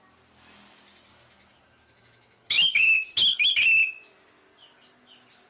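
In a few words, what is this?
orange-headed thrush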